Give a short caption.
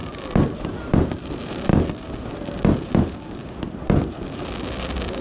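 Aerial fireworks display.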